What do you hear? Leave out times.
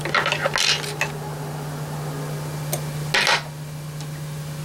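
Small metallic clicks and taps from fly-tying tools being handled.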